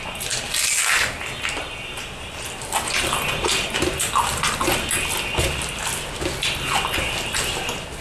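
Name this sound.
eating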